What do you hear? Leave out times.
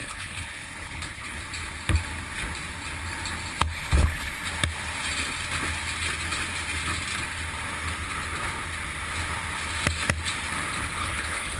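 Bobsled running down an ice track: a steady rumble and hiss of the runners on ice and rushing air, growing louder as the sled gathers speed. Several sharp knocks as the sled jolts over bumps.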